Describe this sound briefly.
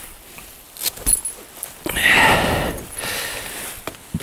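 Outdoor handling noises: footsteps and rustling of gear.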